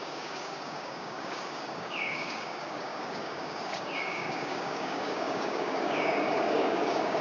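A bird calls a short falling note about every two seconds, four times, over a steady outdoor background hum that grows a little louder near the end.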